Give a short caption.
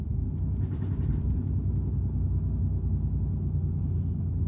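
City bus engine and road noise heard from inside the cabin as the bus drives along: a steady low rumble.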